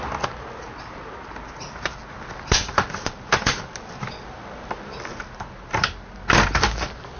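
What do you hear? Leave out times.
Plastic laptop chassis being handled on a rubber work mat, with scattered sharp clicks and knocks as the laptop is closed, turned over and its bottom cover is lifted off.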